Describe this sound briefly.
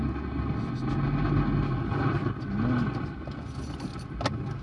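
A car engine running steadily, heard from inside the car, with indistinct voices and a few small clicks over it.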